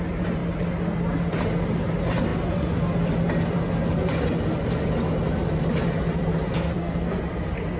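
V/Line Y class diesel shunting locomotive Y161, with a two-stroke EMD diesel engine, running steadily as it rolls slowly past, a low, even drone that swells a little as it comes closest. A few sharp clicks come at irregular moments.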